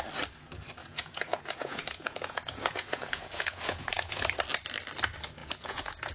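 Cardboard-and-plastic blister packaging being torn and pried apart by hand: a steady run of crinkling and crackling with many sharp little clicks.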